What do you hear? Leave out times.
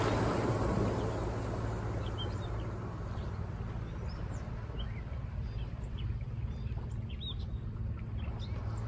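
Ocean surf, with waves breaking and washing in one after another.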